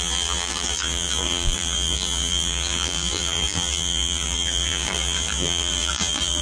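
Forest insects drone steadily at a high pitch, with a few faint clicks and some chewing as grilled fish is picked apart by hand and eaten.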